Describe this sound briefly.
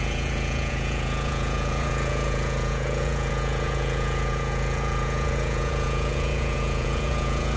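Honda 8 HP single-cylinder petrol engine of a BCS 730 walk-behind power tiller running steadily at working speed while the machine tills the soil.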